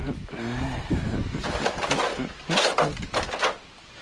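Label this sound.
parts handling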